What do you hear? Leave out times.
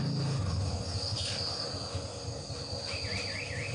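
A steady high-pitched insect trill.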